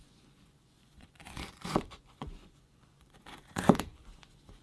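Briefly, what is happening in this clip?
A knife slicing through a raw yellow bell pepper on a cutting board. Crisp crunching comes in short bursts with brief pauses between cuts. Several cuts end in a sharp knock of the blade against the board.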